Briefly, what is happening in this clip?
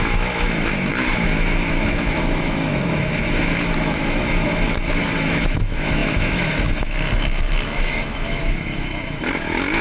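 Onboard sound of a motocross bike racing on a dirt track, its engine revving up through the gears.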